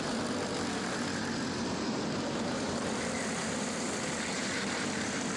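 Several racing go-kart engines running at speed together, a steady dense drone with no break.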